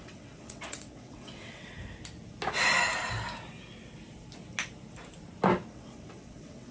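A single spritz from a perfume bottle's pump sprayer: a hiss about a second long near the middle, with small clicks of the bottle being handled around it. A sharp knock a couple of seconds later is the loudest sound.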